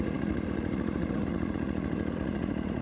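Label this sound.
dirt bike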